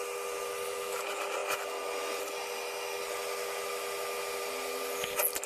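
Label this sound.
power drill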